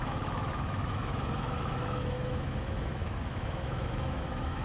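Motorcycle engine running at a crawl in slow traffic, with the engines of CNG auto-rickshaws close by: a steady, even engine hum.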